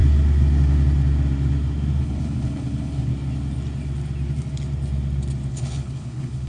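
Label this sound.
machinery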